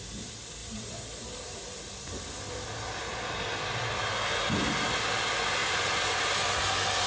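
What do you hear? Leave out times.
Weco Bugano Color Stars firework fountain burning: a soft sizzle during the pink-flame phase.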